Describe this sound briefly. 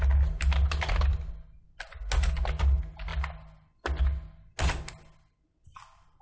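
Computer keyboard typing.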